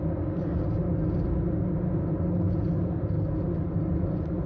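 Steady low rumble of a car driving along a highway, heard inside the cabin: tyre and engine noise with no sharp events.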